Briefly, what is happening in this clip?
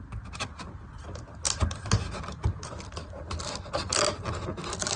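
Cardboard box packaging being handled and pulled at, giving irregular scratches, scrapes and light taps.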